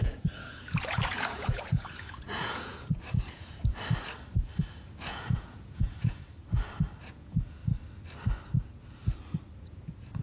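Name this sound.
heartbeat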